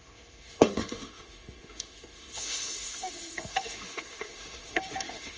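Wooden spatula stirring chicken livers in a clay pot, knocking and scraping against the pot, with some sizzling from the hot oil. The loudest sound is a single knock about half a second in.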